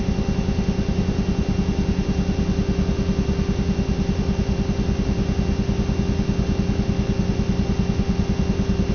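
Steady mechanical running of a film projector: an even, rapid flutter many times a second with a thin steady whine over it, unchanging throughout.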